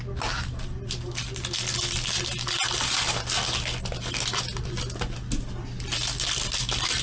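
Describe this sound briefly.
Foil trading-card packs crinkling and tearing as they are ripped open by hand, in irregular crackly bursts. A low steady hum runs underneath.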